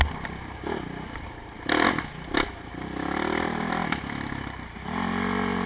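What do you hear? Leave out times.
ATV engine revving up and down as it is ridden hard over a rough dirt trail, its pitch rising and falling again and again. The machine rattles and knocks over the bumps.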